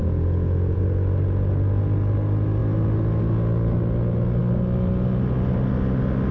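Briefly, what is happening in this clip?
Small motorcycle engine running while the bike is ridden, heard from the rider's position.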